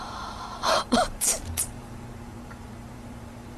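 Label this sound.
breathing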